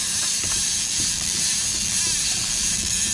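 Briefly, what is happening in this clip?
Trolling reel drag clicking rapidly.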